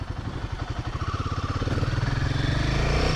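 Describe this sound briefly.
Royal Enfield Himalayan 450's 452 cc single-cylinder engine pulling away onto the road.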